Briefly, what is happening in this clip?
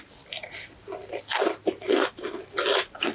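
Close-miked ASMR eating.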